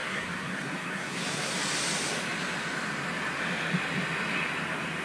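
Steady hissing noise, with a brief louder, brighter hiss about a second in.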